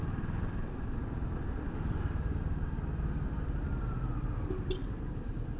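Kawasaki Versys 650 motorcycle's parallel-twin engine running steadily while riding, under a steady low rumble of road and wind noise. A brief high chirp comes about four and a half seconds in.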